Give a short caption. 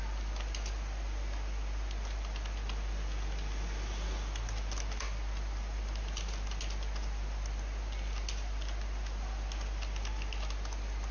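Computer keyboard typing in scattered keystrokes and short runs, over a steady low hum.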